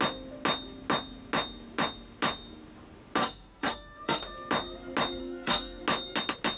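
Blacksmith's hammer striking iron on an anvil, sharp ringing blows about two a second. The blows pause briefly about two and a half seconds in, then come quicker near the end.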